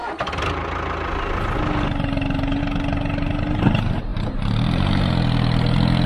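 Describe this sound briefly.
Tractor engine running steadily under load as the tractor struggles with its wheels spinning in mud.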